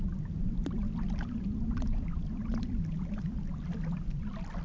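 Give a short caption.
Wind blowing steadily while small waves lap and splash on a sandy loch shore.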